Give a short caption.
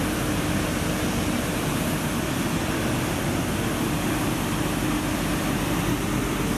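Mercedes-Benz Arocs 1833 street sweeper working: engine, suction system and rotating brushes running, water spraying from its nozzles. A loud, steady rushing noise with a constant hum beneath it.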